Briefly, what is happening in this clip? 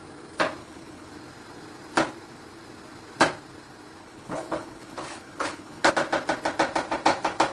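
Knife chopping on a cutting board: a few single cuts.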